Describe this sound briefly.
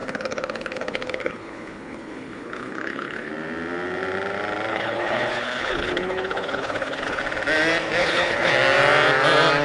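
Yamaha RX-King's two-stroke single-cylinder engine pulling hard on the move.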